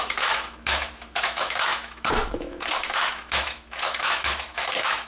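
A quick, irregular run of sharp, shot-like cracks, well over a dozen, each with a short ringing tail, some with a dull thump under them.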